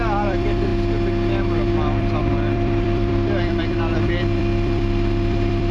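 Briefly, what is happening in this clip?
Diesel engine of a heavy logging machine, heard from inside its cab, running at a steady pitch with no revving.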